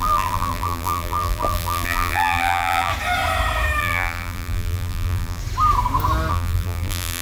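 A rooster crowing, about two and a half seconds in and again near the end, after a quick run of short clucking notes about half a second in.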